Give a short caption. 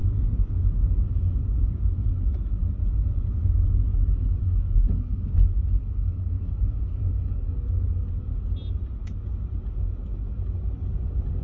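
Cabin noise of a Volkswagen Polo GT on the move: a steady low rumble of engine and tyres on the road, with a few faint clicks.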